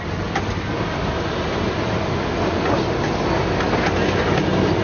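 Open-sided safari ride truck driving along a dirt track: a steady rumble of engine and road noise, with scattered knocks and rattles as the vehicle jolts along.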